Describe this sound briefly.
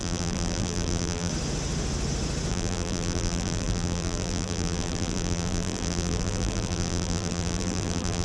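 Helicopter in flight, its engine and rotor noise running steadily as a constant low drone with a thin high whine above it.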